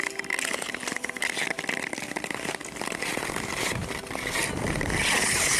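Ice skate blades gliding and scraping over clear lake ice: a steady hiss scattered with small scratches, growing louder and hissier near the end.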